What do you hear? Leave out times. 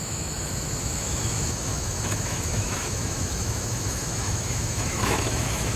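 Steady high-pitched insect chorus, broken by a few short sharp snaps and knocks as sticks are handled.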